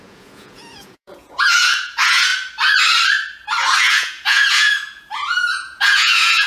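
Small dog yelping and screaming about seven times in quick succession, starting about a second in, each cry loud and about half a second long, while held for an injection. The crying comes before the needle has gone in.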